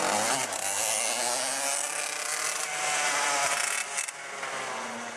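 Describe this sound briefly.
Racing go-kart engine running hard as the kart drives the course, its pitch rising and falling with the throttle.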